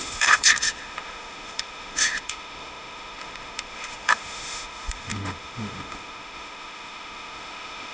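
Handling noise close to the microphone: a cluster of sharp clicks and a light rattle about half a second in, the loudest sound, then single sharp clicks near the middle, with a brief low vocal sound just after.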